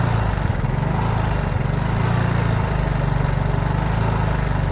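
A motor vehicle's engine running steadily as the vehicle travels along a dirt road.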